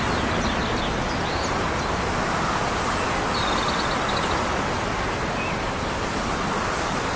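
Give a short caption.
Steady rushing outdoor noise with birds chirping in short trills a few times.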